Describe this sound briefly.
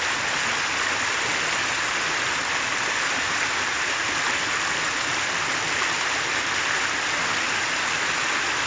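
Shallow mountain river running over stones and small boulders: a steady, even rush and babble of water.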